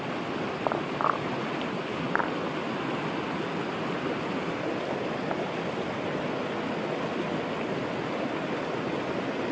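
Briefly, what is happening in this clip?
Stream water rushing steadily over rocks.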